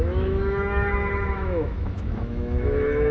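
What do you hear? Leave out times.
Beef cattle mooing.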